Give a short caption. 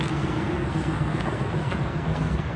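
SM30 shunting diesel locomotive's engine running steadily as it hauls an electric locomotive along the depot track. The hum slowly fades as the pair moves away.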